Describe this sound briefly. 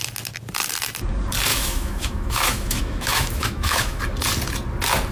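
Slime and clay being squeezed and kneaded by hand, giving rapid crackling clicks and pops.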